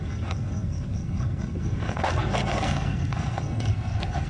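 Hands pulling apart a split durian's spiky husk: one sharp crack a little over two seconds in, then a few lighter crackles of the fibrous rind. An insect chirps steadily in the background, about four pulses a second.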